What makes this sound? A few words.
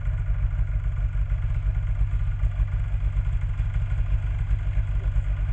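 snowmobile engine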